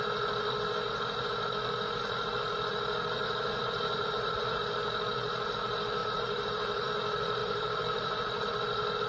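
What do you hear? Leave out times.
Metal lathe running steadily under a cut with a negative-rake WNMG carbide insert, a constant machine whine of several steady tones over the spindle's running noise.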